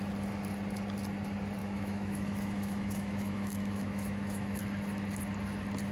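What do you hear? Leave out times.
Small pets nibbling fresh pak choi leaves: a faint, irregular patter of little crunching clicks over a steady low hum.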